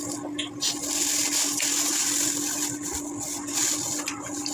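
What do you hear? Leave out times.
Eating and drinking at a table: scattered clinks and knocks of a ceramic mug and a spoon against dishes.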